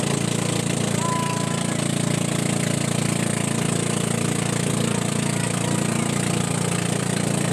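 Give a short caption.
Engine of a motorized outrigger boat (bangka) running steadily under way.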